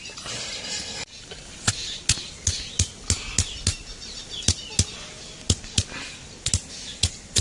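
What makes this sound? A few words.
grinding stone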